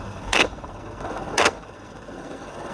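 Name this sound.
gunshot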